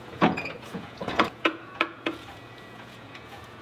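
Broom winder working as broom corn is wired onto a wooden handle: a handful of sharp clicks and knocks in the first two and a half seconds, then quieter.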